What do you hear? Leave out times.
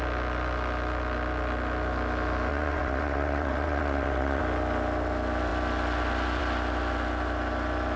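Paramotor engine and propeller running steadily in flight, a loud, even drone that holds one pitch throughout.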